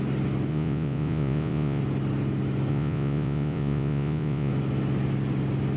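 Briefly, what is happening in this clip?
Steady drone of a riverboat's diesel engine running at cruising speed, with water rushing along the hull.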